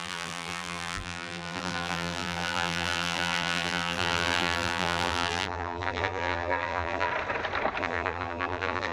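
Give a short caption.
Pump-fed water running steadily down a clear riffle sluice and splashing into a plastic tub.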